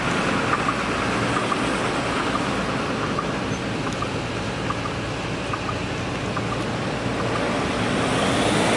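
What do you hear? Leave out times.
An ambulance driving past on the road.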